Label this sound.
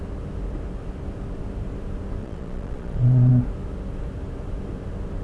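room tone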